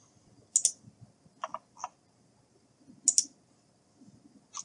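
Computer mouse and keyboard clicks: a quick double click about a second in, a few softer clicks around two seconds, another double click past three seconds, and small clicks near the end.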